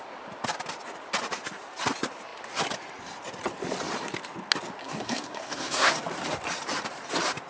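Footsteps crunching on snow, with knocks and scrapes as a rusted steel door is handled and pulled open; the longest scrape comes about five and a half seconds in.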